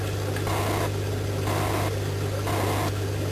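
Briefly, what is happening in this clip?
AEG Lavamat 76730 front-loading washing machine in its wash phase: a steady low hum under water rushing and sloshing as the drum tumbles the wet laundry.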